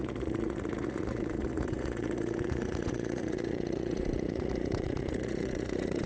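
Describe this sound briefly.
Two-stroke motorcycles, Yamaha RX Kings among them, running together at cruising speed with a rapid crackling exhaust note.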